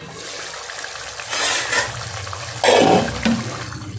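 Thick curry gravy bubbling as it simmers in a covered kadai. About two and a half seconds in there is a loud knock as the condensation-covered lid is lifted off, and the gravy goes on bubbling uncovered.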